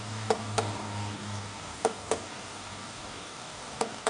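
Two double clicks, about a second and a half apart, from the control knob of a Hitbox Multimig 200 Syn MIG welder being pressed as the panel steps between saved weld settings.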